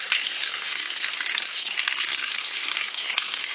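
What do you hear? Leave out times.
Steady rush of water, with many fine ticks running through it.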